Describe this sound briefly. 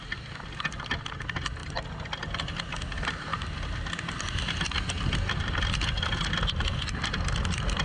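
Heavy rain pattering on a motorcycle-mounted GoPro's housing, a dense run of sharp drop ticks over the steady low rumble of the moving motorcycle.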